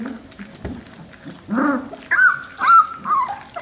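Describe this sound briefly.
Three-week-old Australian Labradoodle puppies giving short, high-pitched whines and yelps.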